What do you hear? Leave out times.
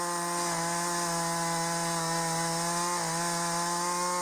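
Chainsaw at full throttle ripping a log lengthwise along a lumber cutting guide, the engine note wavering under the load of the cut.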